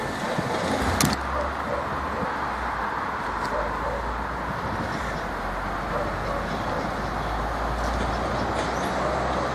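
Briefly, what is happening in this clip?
A train running with a steady low rumble as it pulls away.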